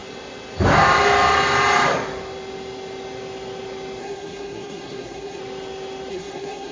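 CNC lathe turret slide moving at rapid traverse: a loud servo whine and mechanical rush starting about half a second in and lasting about a second and a half. A steady machine hum with a clear tone carries on after it.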